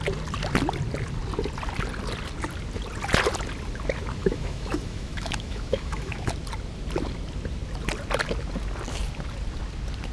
Plänterwald, Berlin, Germany - river Spree, lapping waves, concrete wall, wind
Sonopoetic paths Berlin